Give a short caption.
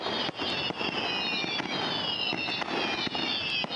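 Fireworks display.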